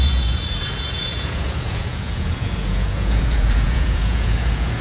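Busy road traffic noise with a heavy, uneven low rumble.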